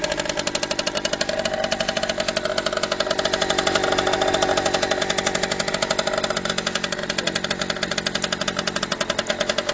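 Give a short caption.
Small air-cooled Minarelli two-stroke engine of a Macal Junior minibike running close by.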